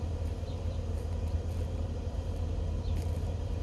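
Open-air ambience: a steady low rumble with faint, short high chirps now and then.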